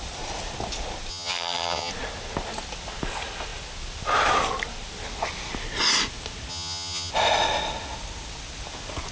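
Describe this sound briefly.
A climber's hard breathing while straining on a difficult lead.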